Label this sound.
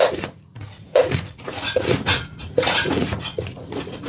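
food handling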